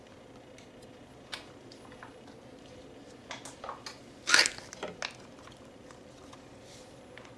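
A cat rubbing and bumping against the camera at close range: scattered soft knocks and rustles, loudest in a cluster about three and a half to five and a half seconds in, over a faint steady hum.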